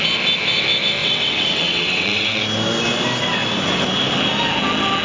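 A procession of Vespa scooters riding past, many small engines running together as a continuous drone, their pitches sliding up and down as each one passes.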